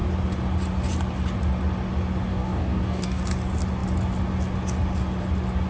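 A rabbit chewing apple and lettuce, with faint crisp crunches in small clusters, over a steady low hum.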